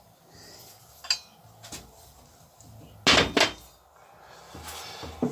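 Metal engine parts being handled while the crankshaft-position-sensor reluctor ring is fitted to the crankshaft: a faint click about a second in, two sharp clacks about halfway through, then rubbing and shuffling near the end.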